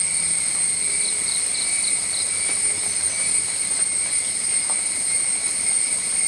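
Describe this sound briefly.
Steady high-pitched insect chorus, likely crickets.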